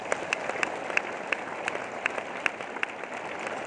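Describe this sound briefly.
Audience applauding, many hands clapping together in a dense, steady patter of claps.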